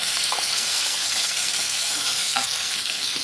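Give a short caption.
Hot oil sizzling steadily in a cooking pan, with a few light clicks of a spoon stirring against the pan.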